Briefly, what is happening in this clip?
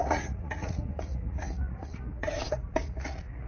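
A metal spatula scraping and stirring semolina around a metal kadhai as it roasts in ghee.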